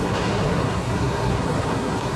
Rue de l'Avenir, Molenbeek-Saint-Jean, Belgique - Après l'école
Avec mon Zoom H8
Brussel-Hoofdstad - Bruxelles-Capitale, Région de Bruxelles-Capitale - Brussels Hoofdstedelijk Gewest, België / Belgique / Belgien, 4 July, 12:45